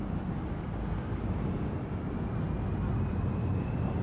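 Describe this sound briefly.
Low, steady rumble of a Seoul Subway Line 7 train and traffic on the double-deck Cheongdam Bridge overhead. It grows louder as the train nears.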